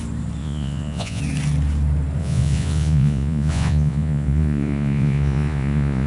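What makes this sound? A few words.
rustling vegetation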